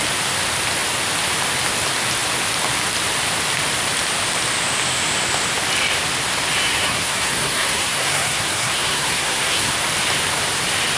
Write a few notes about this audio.
Bird calls, Rainy Day, Zoom H2n MS+XY